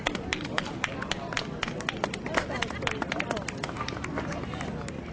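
Scattered hand clapping from spectators, a few people clapping irregularly for about five seconds, over a background of crowd chatter. A short, high-pitched cry is the loudest sound, right at the start.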